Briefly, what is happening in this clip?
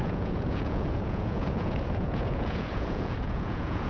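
Wind buffeting a helmet-mounted camera's microphone during a fast mountain-bike descent, mixed with the rumble of tyres on a dirt and gravel trail.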